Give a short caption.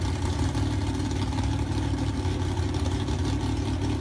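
A 383 cubic-inch Chevy V8 (bored .030 over, 11:1 compression, Demon 750 CFM carburettor) running on a test stand through open headers.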